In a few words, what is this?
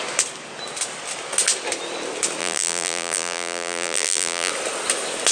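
wood fire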